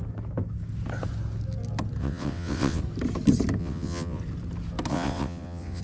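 Irregular clicks, taps and knocks of fishing tackle and lures being handled aboard a plastic kayak, over a steady low hum.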